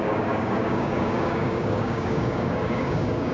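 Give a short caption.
DB Class 442 Talent 2 electric multiple unit approaching and passing beneath, its electric traction drive giving several steady tones over a dense rumble of wheels and air that grows brighter as it nears.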